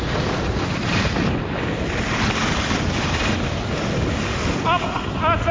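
Wind rushing over an action-camera microphone on a skier moving fast down a groomed piste: a steady, loud buffeting. About a second before the end come a few short, wavering high-pitched vocal calls.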